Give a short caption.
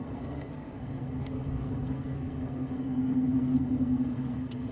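Steady hum of a car running, heard from inside the cabin, with a few faint clicks.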